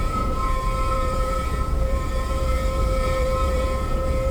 Hitoshi Kojo 'playing' a found object located in the woods next to La Pommerie. Recorded during KODAMA residency August 2009